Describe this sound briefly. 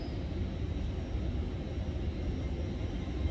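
LNER Azuma high-speed train standing with a steady low rumble.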